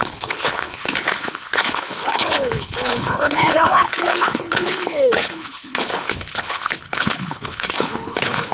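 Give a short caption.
Footsteps on a gravelly dirt path.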